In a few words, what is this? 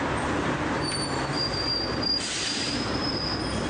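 tram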